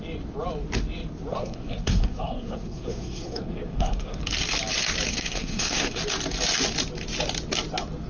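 Two sharp knocks, then for about three seconds the crinkling and tearing of a foil-wrapped trading-card pack being torn open.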